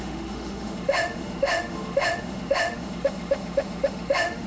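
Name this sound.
woman's voice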